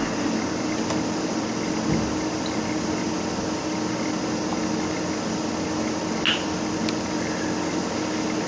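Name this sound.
room tone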